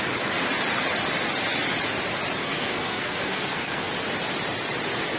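Steady rush of flowing water from a hot spring stream.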